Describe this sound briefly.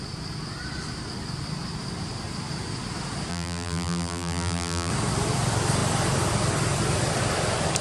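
Steady high-pitched drone of insects.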